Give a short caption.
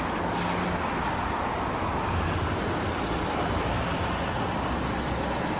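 Steady running-vehicle noise.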